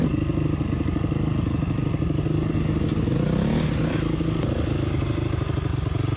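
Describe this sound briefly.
Dirt bike engine running under way, its pitch rising and falling briefly with the throttle.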